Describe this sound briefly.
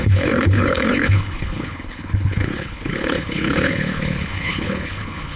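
Dirt bike engine running as the bike is ridden over a rough trail.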